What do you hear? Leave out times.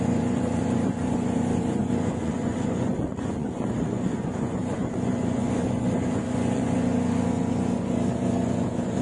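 Boat engine running steadily at a constant speed.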